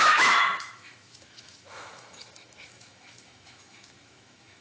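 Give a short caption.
Small dog barking: a short yip.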